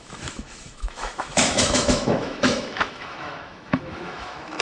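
Paintball markers firing: scattered single pops, then quick strings of shots about one and a half seconds in and again near the end.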